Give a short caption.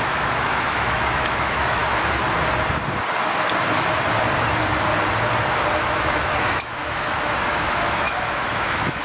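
Steady outdoor background noise, a low rumble under a hiss, with a few faint clicks.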